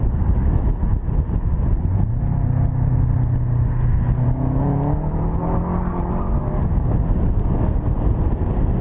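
Off-road trophy truck's engine revving hard while its tyres spin in a smoky burnout. The engine note climbs about one and a half seconds in and holds high, wavering near the middle.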